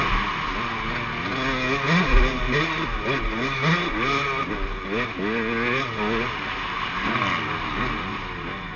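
Dirt bike engine heard from the handlebars while riding, revving up and falling back over and over through the gears. There are a couple of heavy low thumps early on, and the engine eases off near the end.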